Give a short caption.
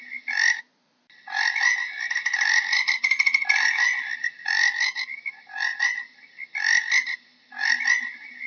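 Frog croaking.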